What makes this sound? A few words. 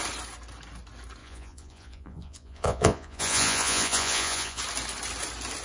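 paper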